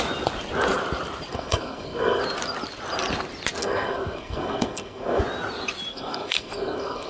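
Footsteps through leaf litter and brush, about two steps a second, with several sharp cracks of twigs or branches. The loudest crack comes about two-thirds of the way through. Faint bird chirps sound in the background.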